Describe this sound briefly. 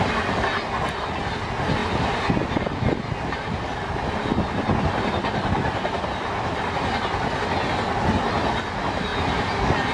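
A WAP-7 electric locomotive and its long train of passenger coaches passing at high speed.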